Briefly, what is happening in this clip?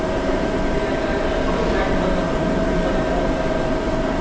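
Steady hum of a CNC turning lathe running at rest.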